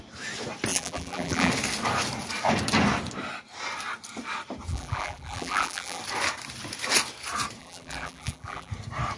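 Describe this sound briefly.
Hound working out on a dog mill (treadmill), breathing hard, with a steady run of irregular clicks and knocks.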